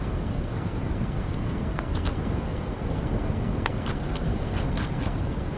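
Hand deburring tool scraping the edges of slots milled in an aluminum motorcycle piston, giving scattered light clicks and scrapes, most of them in the second half, over a steady low background noise.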